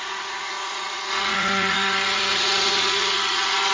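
Electric stick blender running submerged in a tub of cold-process soap batter, a steady motor whine that gets louder about a second in.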